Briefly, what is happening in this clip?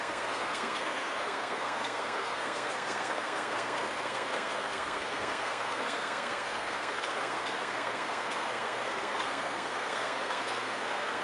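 Shallow mountain creek flowing over rocks: a steady, even rush of water, with faint high ticks scattered through it.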